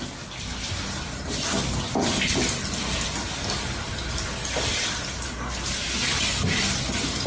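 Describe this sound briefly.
Handheld shower spraying water over a dog being bathed.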